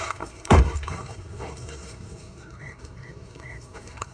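A car door shut with a heavy thump just under a second in. Then quieter open-air sound as dogs run loose, with a few faint short high peeps around the middle.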